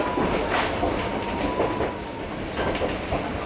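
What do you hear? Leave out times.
Former Tokyo Metro Ginza Line electric railcar running over jointed single track, heard from inside the front car.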